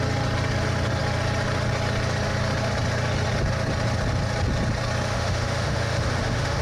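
Truck engine running steadily while driving, with road noise.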